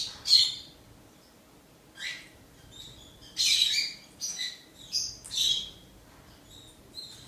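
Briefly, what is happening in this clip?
Baby peach-faced lovebird chick chirping.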